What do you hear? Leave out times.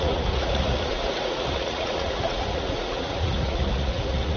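Steady rush of a shallow river flowing over stones, with an intermittent low rumble underneath.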